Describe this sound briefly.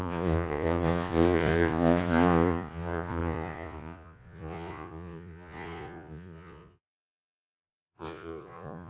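A group of lions roaring, their calls overlapping in a dense, continuous chorus.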